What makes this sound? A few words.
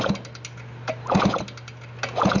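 motorcycle engine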